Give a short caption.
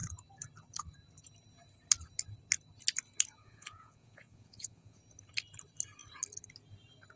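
Close-miked chewing of a mouthful of food with the mouth mostly closed: a dense low rumble of jaw and mouth movement through the first two-thirds, with many small wet clicks and smacks.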